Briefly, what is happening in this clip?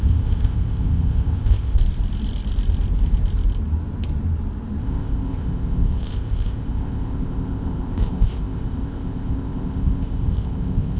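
Steady low rumble of a car driving on a wet road, heard from inside the cabin, with occasional light clicks.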